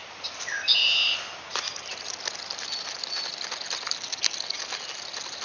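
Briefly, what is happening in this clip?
Canada goose's bill picking and rummaging in a tub of sunflower seed and cracked corn: a steady run of crisp clicks and rattles.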